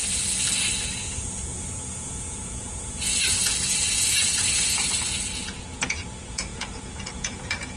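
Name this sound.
electric motor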